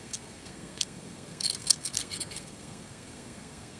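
Cold Steel Kudu folding knife being opened by hand: faint metallic clicks from the blade and lock, two single clicks and then a quick cluster around the middle.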